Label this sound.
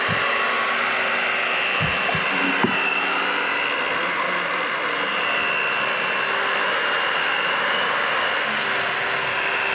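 circular saw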